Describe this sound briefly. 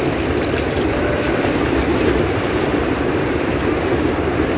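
Fast-flowing river rushing steadily over rocks, a continuous dense noise of water.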